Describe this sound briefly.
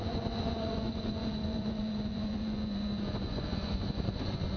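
Suzuki GSX-R1000R's inline-four engine running under way.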